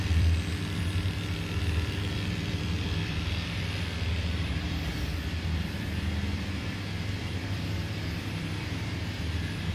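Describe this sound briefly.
Electric dog grooming clippers running with a steady hum while shaving off a dog's matted coat.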